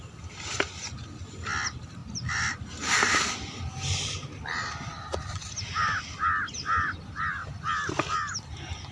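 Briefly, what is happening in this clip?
Crows cawing in repeated runs of several calls each, over the low steady running of an 8 HP Rajkot diesel pumpset engine pumping water.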